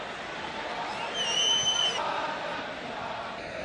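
Football stadium crowd: a steady background of crowd noise, with a short high whistle about one and a half seconds in.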